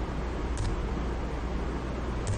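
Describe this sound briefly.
Computer keyboard being typed on slowly: about eight separate keystrokes, unevenly spaced, over a faint steady low hum.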